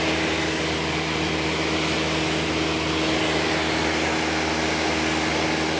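Steady drone of a high-wing light airplane's engine and propeller in level flight, heard from inside the cabin, with an even hiss of rushing air over it.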